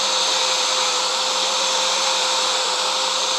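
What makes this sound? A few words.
angle grinder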